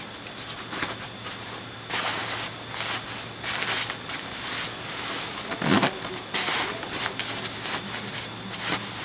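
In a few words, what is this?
fabric rustling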